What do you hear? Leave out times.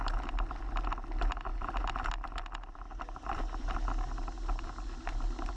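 Mountain bike riding over a dirt trail: steady wind rumble on the microphone and tyre noise.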